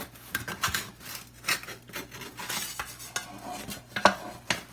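Metal spatula scraping and knocking against the sides of a dark metal deep-dish pizza pan as it loosens the baked crust: an uneven run of scrapes and clinks, the sharpest a little past four seconds in.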